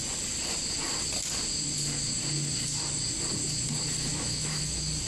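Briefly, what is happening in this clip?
Steady, high-pitched chorus of insects.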